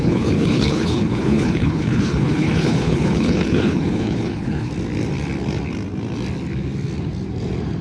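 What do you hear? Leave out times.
Engines of several racing ATVs (quads) running together in a continuous drone.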